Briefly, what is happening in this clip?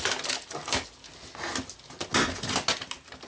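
A blade slitting the packing tape on a cardboard box: a run of rasping scrapes of tape and cardboard.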